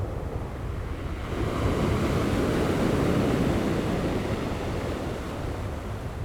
新城村, Xincheng Township - the waves
Sound of the waves, The weather is very hot
Zoom H6 MS+Rode NT4